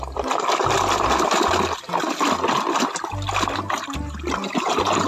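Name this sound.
water splashing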